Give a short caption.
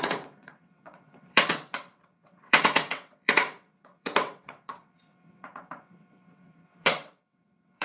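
Hammer striking the hooped handle of a chisel, chopping dovetail waste along the baseline in a hardwood board.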